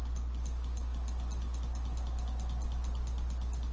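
Rapid light clicking of a computer input device, several clicks a second, over a steady low electrical hum.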